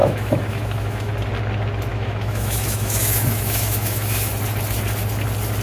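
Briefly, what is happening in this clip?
Gas stove burner running under a pot of soup: a soft steady hiss over a steady low hum.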